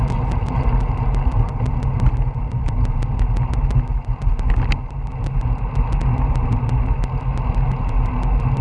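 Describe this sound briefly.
Wind buffeting the microphone of a bicycle-mounted action camera at road-riding speed: a loud, steady low rumble with road and tyre noise beneath, broken by a few brief clicks.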